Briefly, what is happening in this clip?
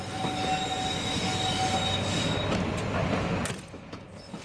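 Railway coaches rolling past close by, wheels clicking over rail joints and squealing in a thin high tone, over a steady low diesel drone.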